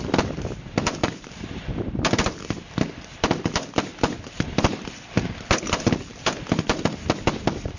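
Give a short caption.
Rapid-fire rifle shooting along a whole firing line of AR-15 service rifles.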